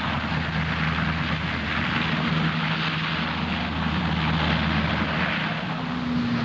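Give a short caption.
Fairey Rotodyne running on the ground with its rotor turning: loud steady jet noise from the tip-jet rotor and engines.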